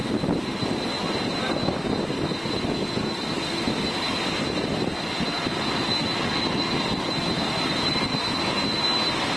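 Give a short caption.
Turbofan engines of a twin-engine widebody jet airliner running at taxi power: a steady rush with a high, even whine.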